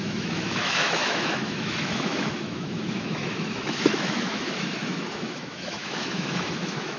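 Small waves washing onto a sandy shore, with wind buffeting the microphone; a short knock about three and a half seconds in.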